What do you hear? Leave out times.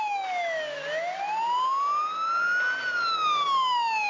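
Vehicle siren on rally course cars.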